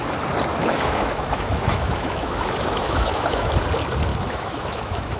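Sea surf washing against a rocky shore, a steady rush that swells from about half a second in and eases off toward the end.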